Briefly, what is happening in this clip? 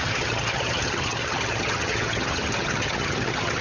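Shallow water running steadily over gravel in a small stream.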